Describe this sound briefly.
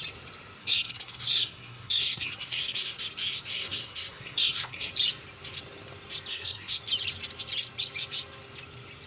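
A flock of budgerigars chattering.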